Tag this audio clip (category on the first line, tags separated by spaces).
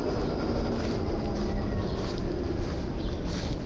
Soundscapes > Urban
Tampere recording tram